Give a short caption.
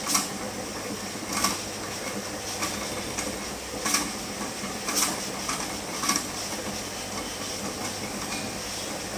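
Wide-format plotter running, its carriage working across a sheet of printed stickers.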